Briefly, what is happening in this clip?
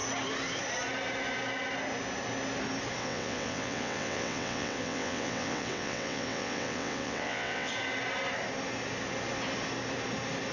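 Matsuura MC-1500V vertical machining center running as its spindle head travels up and down: a steady mechanical hum and hiss.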